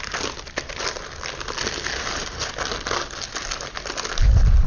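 Tissue paper rustling and crinkling as it is pulled out and unfolded from around a wallet, with a dull low thump near the end.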